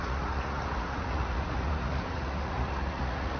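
Small boat's engine running at idle in gear, a steady low rumble as the boat creeps forward.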